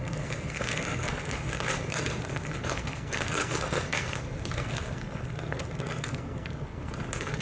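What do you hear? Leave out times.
Plastic pepperoni bag crinkling as slices are pulled out of it, in irregular crackles over a steady low hum.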